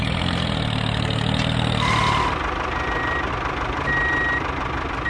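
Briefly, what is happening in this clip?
Vehicle engine running.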